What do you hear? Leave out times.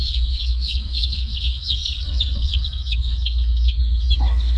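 A brooder full of baby meat chicks peeping nonstop, a dense chorus of short, high, falling cheeps, over a steady low hum.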